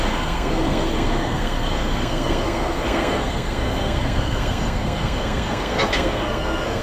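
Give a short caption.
Wuppertal Schwebebahn suspended monorail train running on its overhead steel rail.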